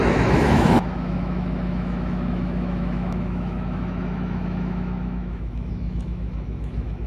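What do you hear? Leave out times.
A pickup truck driving past close by.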